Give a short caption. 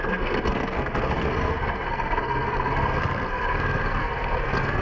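Quarter midget race car's small single-cylinder engine running hard, heard from an onboard camera on the car.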